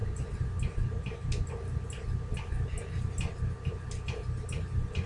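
Kitchen knife cutting tofu into small pieces on a cutting board, each cut ending in a light tap of the blade on the board, about three taps a second.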